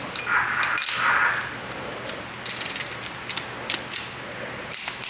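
Metal clicks and light rattling of a chisel bit being seated in an Ajax pneumatic rescue air hammer and its spring-loaded retaining gate snapped into place. The clicks are scattered, with a quick cluster about halfway through and a few sharper clicks near the end.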